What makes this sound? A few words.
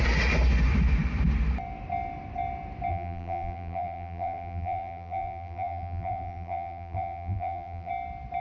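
level crossing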